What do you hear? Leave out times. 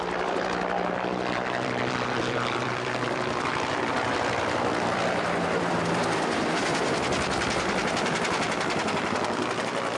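AH-1S Cobra attack helicopter flying display manoeuvres, its two-bladed main rotor and engine running loud.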